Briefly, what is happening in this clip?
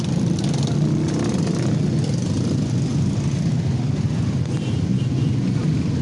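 Engines of a dense crowd of motorcycles and scooters running and idling in slow, packed traffic, a steady drone.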